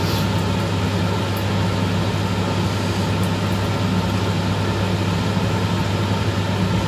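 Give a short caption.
A steady low mechanical hum, unchanging throughout, with a few faint clicks.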